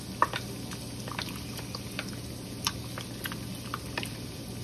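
A spoon stirring a thick peanut butter sauce in a bowl as water is mixed in: faint, irregular soft clicks and taps, a few each second, over a steady low hum.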